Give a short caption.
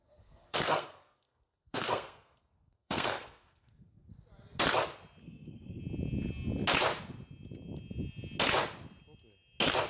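Competition pistol fire.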